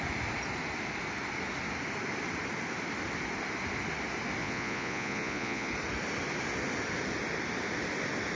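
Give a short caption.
Lake Ontario waves breaking and washing up a sandy beach: a steady rush of surf that grows slowly louder.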